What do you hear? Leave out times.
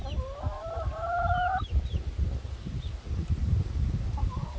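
Hens clucking and giving several drawn-out, wavering calls while they feed, over a steady low rumble.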